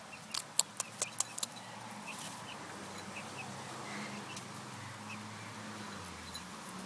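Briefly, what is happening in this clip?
Young chickens softly cheeping and clucking.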